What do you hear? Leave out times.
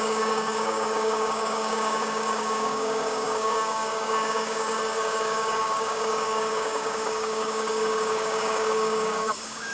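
Desktop CNC router's spindle running at full speed, a steady high whine, as the bit engraves a shallow cut about five thousandths of an inch deep into a box mod's cover. Shorter tones come and go over it as the stepper motors move the bit.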